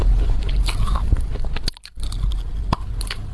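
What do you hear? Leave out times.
Close-miked biting and chewing of a chunk of dry Chinese loess clay: dense, gritty crunching, broken by a few brief pauses.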